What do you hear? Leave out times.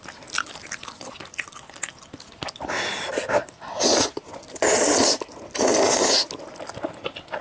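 Close-miked eating: wet, sticky chewing and biting on sauce-glazed grilled eel.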